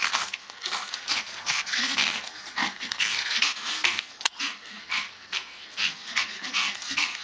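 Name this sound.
dog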